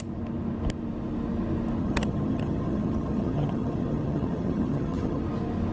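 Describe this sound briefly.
Steady mechanical hum of a machine running.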